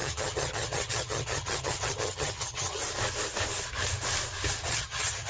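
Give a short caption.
Wood-backed bristle shoe brushes scrubbed fast back and forth over the leather of tassel loafers, a dense run of many short brush strokes.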